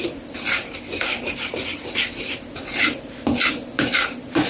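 Silicone spatula stirring thin tomato sauce in a plastic bowl: a run of soft, wet scraping strokes against the bowl, louder near the end.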